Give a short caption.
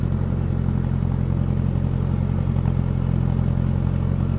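Mahindra tractor's diesel engine running steadily under load as the tractor pushes through deep, flooded paddy-field mud.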